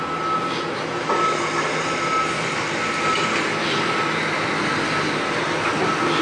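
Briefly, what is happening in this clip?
Construction site din: a dense, steady wash of machinery and traffic noise.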